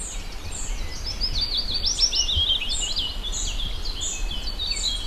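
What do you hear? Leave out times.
Songbirds singing.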